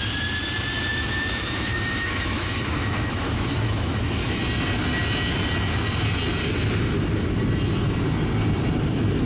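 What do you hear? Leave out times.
Boeing 737-800 jet engines spooling up for takeoff.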